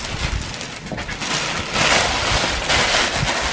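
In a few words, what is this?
plastic bag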